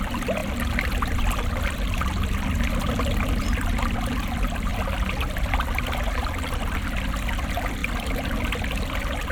A small stream with nice sparkling water sounds flowing thru the small town. In the end a tractor passes the nearby bridge.
Lellingen, kleiner Bach und Traktor
Ein kleiner Bach mit schönem sprudelnden Wasser, der durch die kleine Ortschaft fließt. Am Ende fährt ein Traktor über die nahe Brücke.
Lellingen, petit ruisseau et tracteur
Un petit ruisseau avec le doux bruit de l’eau coulant à travers la petite ville. A la fin, un tracteur passe sur le pont tout proche.
Project - Klangraum Our - topographic field recordings, sound objects and social ambiences
Lellingen, Luxembourg, 3 August 2011